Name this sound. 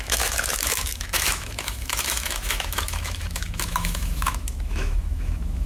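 candy wrapper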